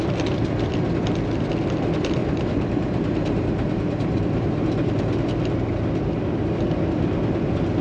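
Semi-truck diesel engine running, a steady rumble with a low hum heard from inside the cab.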